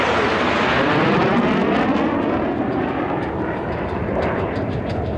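USAF Thunderbirds F-16 Fighting Falcon jets passing overhead: a loud jet-engine roar with a sweeping whoosh as a jet goes by, easing off a little after the first few seconds.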